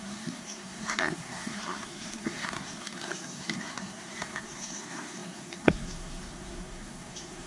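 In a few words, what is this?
outdoor ambience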